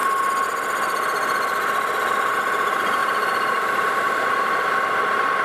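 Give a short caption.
Metal lathe running at a steady speed with an even whine from its drive, having spun up just before, while a plastic blank is faced and hollowed out.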